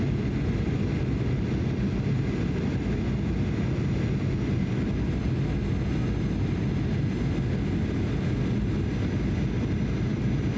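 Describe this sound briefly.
Cabin noise inside a Boeing 737-800 airliner in flight: a steady low drone of its CFM56-7B engines and rushing air, with faint steady high-pitched whine tones above it.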